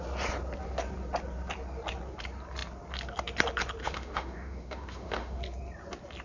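Close-miked chewing of a mouthful of rice and fish curry eaten by hand, with many quick wet smacks and clicks of lips and fingers, busiest about three to four seconds in.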